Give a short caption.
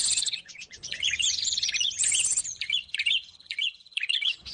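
Bird-lure recording (suara pikat burung ribut): a dense mixed chorus of many small songbirds chirping and twittering at once, high-pitched and overlapping, meant to draw wild birds in. A short lower note repeats steadily through much of it.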